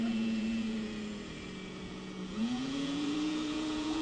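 Four-speed household blender motor running again after its worn carbon brushes were replaced. Its steady whine sags slightly, then steps up to a higher pitch a little over halfway through as it is switched to a higher speed.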